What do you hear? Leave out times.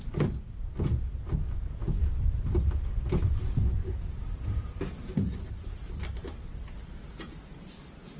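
Irregular clicks, knocks and rubbing of hands working the metal and plastic fittings in the ceiling opening of a camper's rooftop air conditioner, over a steady low rumble.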